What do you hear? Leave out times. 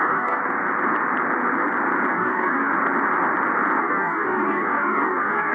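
Medium-wave reception on a Drake R8A communications receiver in lower-sideband mode: a steady hiss of band noise and static, cut off above about 2 kHz. A very weak long-distance AM broadcast signal on 1150 kHz sits faintly beneath it.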